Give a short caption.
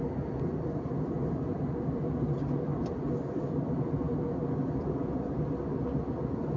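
Steady cabin noise of a jet airliner in flight, engine and airflow noise heard from inside the cabin, with a faint steady hum in it.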